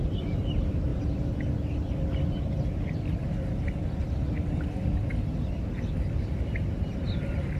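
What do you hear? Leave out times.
Birds chirping in many short, scattered calls over a steady low rumble.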